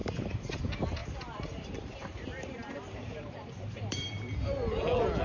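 Background voices of people talking around a youth baseball field. About four seconds in there is a single sharp metallic clink with a short ring.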